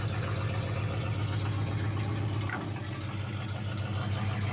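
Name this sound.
car engine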